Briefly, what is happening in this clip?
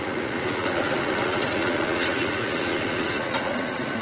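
Holzling wood lathe running steadily with a spruce blank spinning between centres, while a long-hole boring auger is fed through the hollow tailstock.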